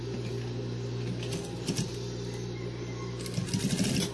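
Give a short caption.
Electric sewing machine with its motor humming steadily, running two short bursts of stitching.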